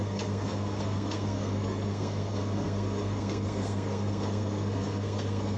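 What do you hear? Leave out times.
Hot air rework station blowing steadily over a phone logic board, a constant hiss with a low electrical hum, heating the board to lift the eMMC chip. A few faint, light ticks sound here and there.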